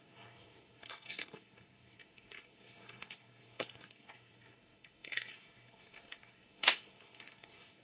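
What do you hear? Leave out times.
An AR-15 carbine being handled and loaded: a series of sharp metallic clicks and clacks.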